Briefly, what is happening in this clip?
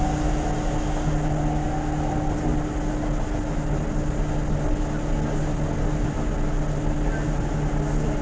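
Seibu 2000-series electric train running between stations, heard from on board: a steady rumble of wheels on rail with a constant low motor hum.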